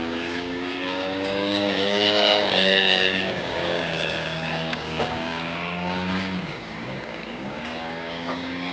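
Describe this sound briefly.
The 100cc two-stroke gasoline engine and propeller of a large-scale radio-controlled Yak 55 aerobatic model in flight, its note rising and falling with throttle changes and passes.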